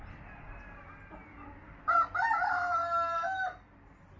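A rooster crows once, about two seconds in: a short first note, then a long held call of about a second and a half that drops off at the end. Soft clucking from the flock comes before it.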